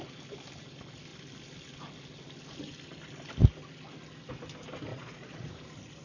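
Steady hiss of water spraying and trickling in a boat's live well from its cut-down sprayer tube, over a faint low pump hum. A single heavy dull thump stands out a little past halfway, with a lighter knock just after.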